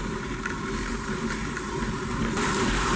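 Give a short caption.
Steady wind and tyre-on-road noise from a road bike riding in a group, heard through a bike-mounted camera's microphone.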